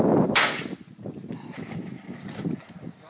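A single gunshot a little under half a second in, followed by a rumbling echo that dies away over about two seconds.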